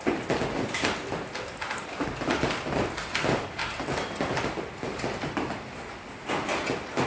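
Light rain: scattered drops tapping on nearby surfaces as separate, irregularly spaced taps, several a second.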